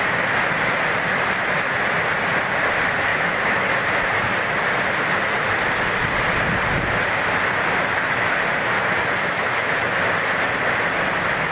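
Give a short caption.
Heavy rain pouring down: a steady, unbroken rushing hiss.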